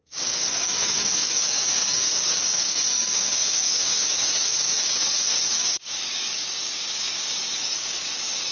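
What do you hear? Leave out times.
Handheld electric stone cutter running at full speed as it cuts a vertical groove into a plastered wall, a loud steady high-pitched whine with hiss.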